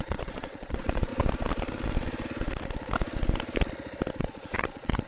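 Dirt bike engine running as it rides along the trail, picked up close by a helmet-mounted microphone, with a choppy, uneven rumble.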